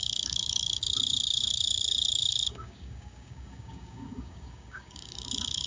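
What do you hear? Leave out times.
Kuchiki-korogi (Duolandrus coriaceus), a rotten-wood cricket, singing: two high, buzzing trills.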